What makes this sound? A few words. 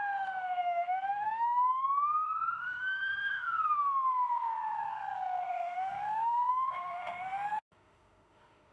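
ambulance siren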